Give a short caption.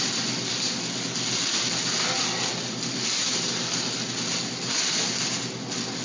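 Plastic packaging bag crinkling and rustling as it is worked off a vacuum part by hand, with a few short, louder crackles scattered through.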